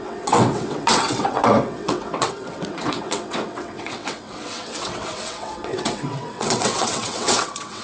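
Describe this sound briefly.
Kitchen handling sounds: scattered clicks and knocks of dishes and utensils on a countertop, with a few short rustling bursts.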